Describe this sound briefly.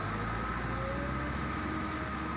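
Several loaded diesel trucks, a Mitsubishi among them, driving slowly along a muddy dirt road, their engines running with pitch rising and falling as they rev through the ruts.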